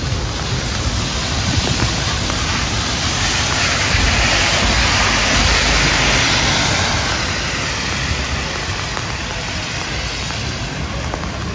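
Heavy rain hissing on a city street, with a vehicle passing that swells to a loud rushing hiss about halfway through and then fades away.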